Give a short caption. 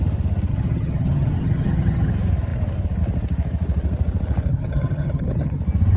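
Motorbike engine running as the bike is ridden along.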